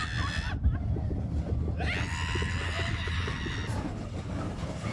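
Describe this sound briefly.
Expedition Everest roller coaster train rumbling along its track at speed, with riders screaming and yelling over it several times.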